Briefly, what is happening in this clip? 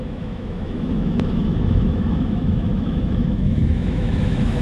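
Wind buffeting the microphone over waves washing against breakwater rocks.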